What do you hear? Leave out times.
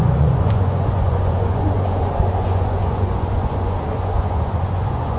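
Woodland ambience: an insect chirping in short, evenly repeated high notes, over a steady low rumble.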